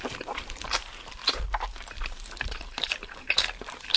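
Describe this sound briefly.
Close-miked eating: biting into and chewing sticky red-braised pork, with wet smacking and squishing mouth sounds.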